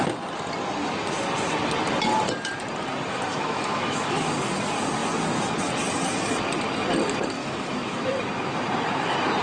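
Aerosol spray-paint can spraying in a steady hiss, broken by a few sharp clicks.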